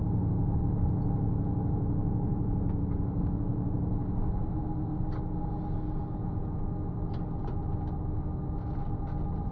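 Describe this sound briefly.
Steady engine and tyre drone heard from inside a bus cruising along a highway, holding several even tones throughout.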